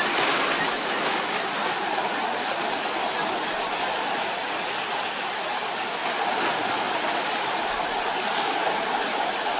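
Steady wash of sea water surging and running over lava rocks at the shoreline, an even rushing with no clear bird call heard.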